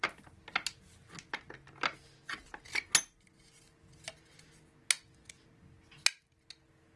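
Sharp clicks and knocks of a hard 3D-printed plastic part being taken out of a steel bench vise and handled, about a dozen irregular taps, over a faint steady hum.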